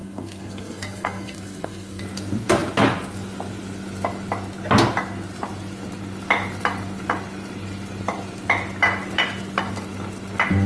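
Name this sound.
frying food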